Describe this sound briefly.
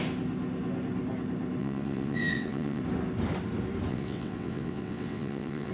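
Inside a moving suburban electric train: a steady motor hum over running noise, with a few short knocks and rattles.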